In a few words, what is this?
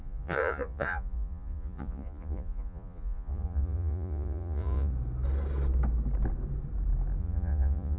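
car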